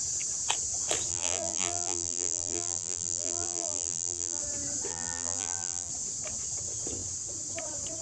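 Steady high-pitched drone of insects in the vegetation, with two sharp crunches about half a second in as a crispy chip is bitten.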